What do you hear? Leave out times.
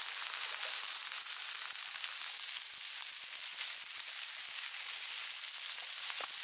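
Slices of meat searing on a hot metal griddle plate over a fire: a loud, steady sizzle with fine spitting crackles throughout.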